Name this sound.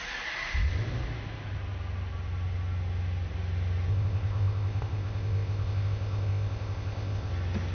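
car engine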